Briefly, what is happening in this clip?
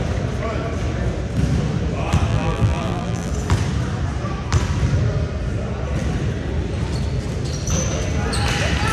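A basketball bouncing on a hardwood gym floor during a youth game, with players' and spectators' voices calling out in the echoing hall.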